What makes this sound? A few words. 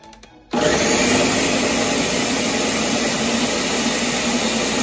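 blender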